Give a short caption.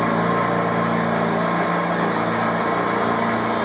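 Emco F1 CNC milling machine cutting a metal block with an end mill.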